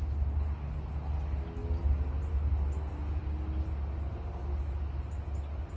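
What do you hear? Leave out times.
Outdoor morning ambience under a passing storm.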